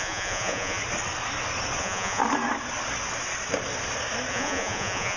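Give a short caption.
Eighth-scale RC off-road buggies racing laps: a steady high-pitched engine buzz, with occasional short knocks scattered through it.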